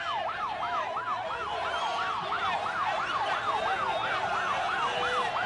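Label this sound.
siren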